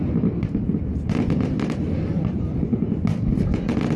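Aerial fireworks bursting: quick runs of sharp cracks and bangs, one cluster about a second in and another near the end, over a steady low rumble.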